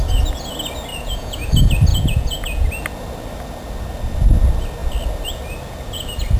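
Wind buffeting the microphone in four gusts, over small songbirds twittering with quick high chirps, plus a few light clicks.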